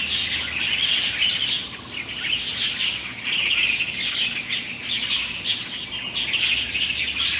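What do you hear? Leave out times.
Wild birds chirping and twittering in a dense, continuous chorus.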